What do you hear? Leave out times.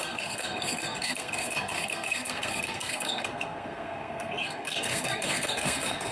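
Machinery running with a steady, dense metallic clatter of rapid clicks.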